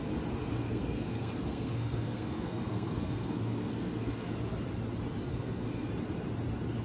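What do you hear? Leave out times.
Electric multiple-unit commuter train running past close by, a steady rumble of wheels on rails with a low hum that holds at a constant level.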